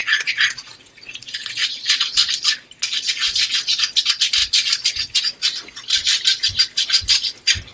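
A Nakayama namito tomo nagura rubbed quickly back and forth along the chamfered edge of a wet, hard Nakayama kiita natural whetstone: a rapid, gritty scraping of stone on stone, with brief pauses about a second and a half and about two and a half seconds in.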